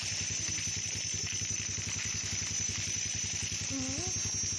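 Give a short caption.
A small engine running steadily at idle, a fast even throb with a steady high whine over it.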